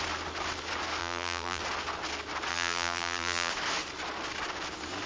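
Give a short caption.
Heavy wind and road rush over an action camera mounted low on a Locost kit car, with the car's engine running steadily at low revs underneath.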